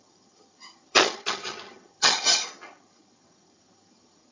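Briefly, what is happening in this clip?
Domestic cats calling at each other.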